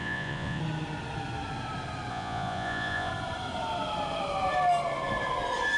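JR West 223 series electric train braking into a station: its traction motors whine in several tones that glide steadily down in pitch as it slows. A high, steady squeal joins about halfway through, and a short hiss sounds at the end.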